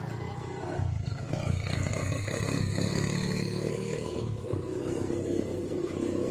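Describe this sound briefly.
ATV (quad bike) engines running steadily as the quads drive along a dirt trail.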